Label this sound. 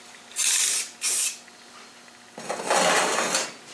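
spray can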